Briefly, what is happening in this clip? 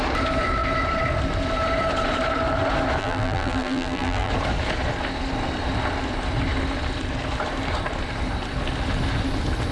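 Wind buffeting a GoPro Hero 9 Black's microphone and mountain bike tyres rolling over a dirt fire road, a loud, steady rumble with a low hum.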